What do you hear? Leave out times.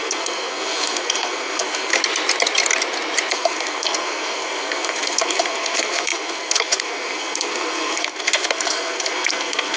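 Computer keyboard being typed on: irregular runs of key clicks, over a steady background hiss.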